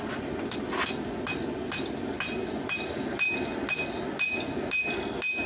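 Hand hammer striking glowing rebar against a hatchet blade on a steel anvil, about two blows a second, in an attempt to forge-weld the rebar handle into the slotted blade. From about two and a half seconds in, the blows ring out sharply.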